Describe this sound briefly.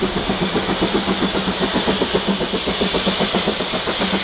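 LMS Ivatt Class 4 2-6-0 steam locomotive No. 43106 approaching under steam, with a fast, steady beat from its exhaust.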